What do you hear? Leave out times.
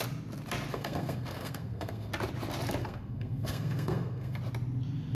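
A cardboard retail box being opened and its plastic tray insert pulled out: a long run of irregular crackles and clicks of plastic and cardboard, over a low steady hum.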